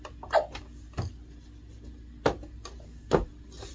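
Wooden doors of an Arachnid Cricket Maxx dartboard cabinet being swung shut, giving about four short knocks and clicks, with fainter ticks between them.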